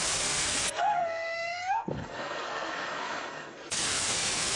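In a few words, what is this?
static noise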